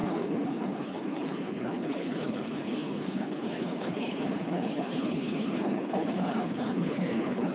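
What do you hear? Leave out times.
Bombardier R142 subway car running through a tunnel: a steady rumble of wheels on rail.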